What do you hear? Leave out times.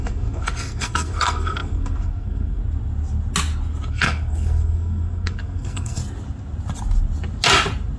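A metal pry tool working around the edge of a Samsung Galaxy Tab A 10.1's frame to prise a section loose. There are scattered sharp clicks and a few short crackling scrapes, three of them louder than the rest, over a faint low hum.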